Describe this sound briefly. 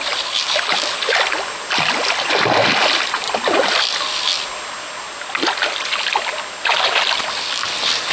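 Water splashing as a hooked rainbow trout is played close to the bank: irregular small splashes and crackles.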